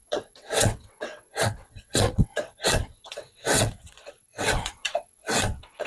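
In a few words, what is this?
hand tool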